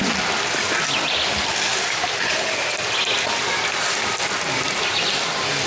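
Shallow forest stream trickling over rocks and small cascades as a steady wash of water, with a few short sharp ticks on top.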